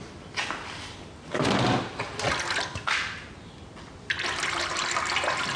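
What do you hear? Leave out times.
Automatic transmission fluid pouring and splashing out as the Toyota Caldina's transmission oil pan is pried loose and lowered.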